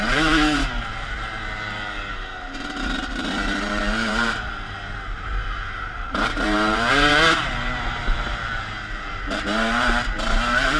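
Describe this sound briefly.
Enduro dirt bike engine revving up and down over and over as the bike is ridden along a rough trail.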